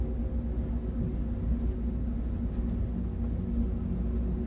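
Marine engines and shipboard machinery running steadily at close range: a low, even rumble with a constant hum.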